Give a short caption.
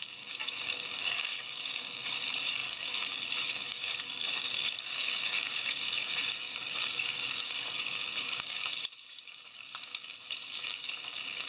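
Chicken thigh pieces and eggplant sizzling in oil in a frying pan, turned with wooden chopsticks.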